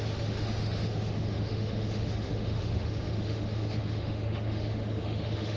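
Patrol boat's engine running steadily alongside a ship, a deep hum under a broad rush of water and wind.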